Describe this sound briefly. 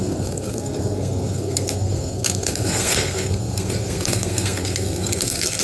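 An open fire of dry palm fronds and sticks crackling and snapping.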